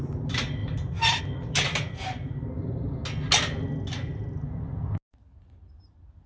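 Footsteps crunching irregularly on a dry dirt-and-gravel track over a steady low rumble on the microphone. The sound drops suddenly to a faint hiss about four and a half seconds in.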